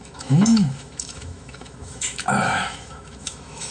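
Slurping noodle broth from a small bowl held to the mouth, with light clinks of bowl and chopsticks and a short hummed "mm" rising and falling in pitch about half a second in.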